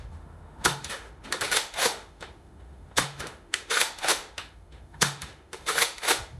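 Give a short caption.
Nerf Modulus Recon MKII spring-powered foam dart blaster being primed and fired again and again: a long series of sharp plastic clacks and pops, often in close pairs.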